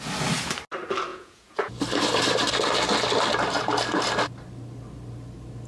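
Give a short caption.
Short cut-together bursts of kitchen handling noise: containers and dishes rattling and clattering, each stopping abruptly at an edit. A steady low electrical hum runs underneath.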